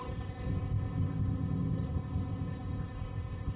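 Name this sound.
train horn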